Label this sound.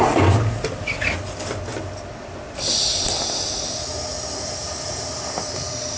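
TIG welder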